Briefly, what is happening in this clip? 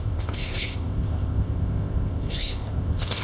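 Black-billed magpies pecking and picking through peanuts and seed in a tray feeder.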